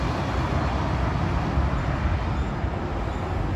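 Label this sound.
bus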